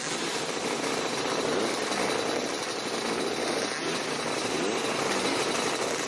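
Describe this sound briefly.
Several racing scooter engines running together on the grid. The mix of engine noise is dense and steady, with pitches rising and falling as individual engines are revved.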